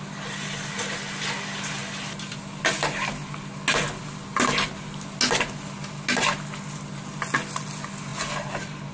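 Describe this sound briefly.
A metal spoon stirring whole raw shrimp in a metal pot, scraping and clinking against the pot's sides in a run of sharp knocks. A steady low hum runs underneath.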